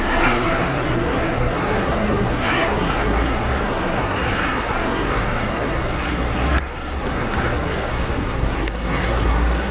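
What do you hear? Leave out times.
Two helicopters, a Sécurité Civile Eurocopter EC145 and a Gendarmerie Nationale EC135, flying past with a steady rotor and turbine drone.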